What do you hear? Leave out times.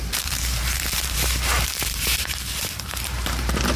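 Crackling and popping from a wood stove's fire and the pan heating on top of it.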